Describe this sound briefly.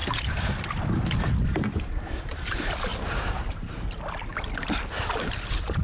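Water splashing and lapping as a small wooden boat is poled through shallow water, under wind buffeting the microphone, with a few sharp wooden knocks.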